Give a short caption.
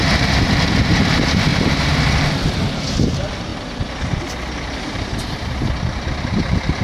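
Diesel engine of a Volvo FL10 heavy rescue truck running as it drives past along the road.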